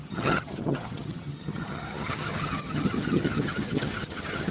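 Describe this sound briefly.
Radio-controlled rock crawler driving over gravel: its motor and gears whine, rising and falling in pitch with the throttle several times, over stones crunching and knocking under the tyres.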